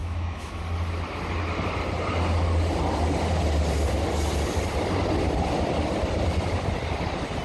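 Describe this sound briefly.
A passenger train running through the station at speed: a loud rush of wheels on rail with a steady high squeal.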